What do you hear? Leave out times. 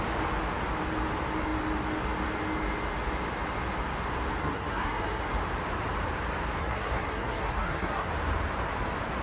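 Steady city road-traffic noise, a continuous wash of passing vehicles with a faint hum.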